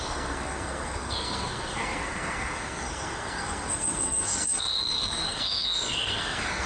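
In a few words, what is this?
songbird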